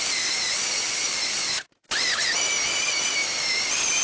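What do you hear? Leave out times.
Hand-held electric diamond core drill with a water-fed core bit boring into a rock wall: a steady grinding hiss with a high, wavering whine, cut off abruptly by several short gaps.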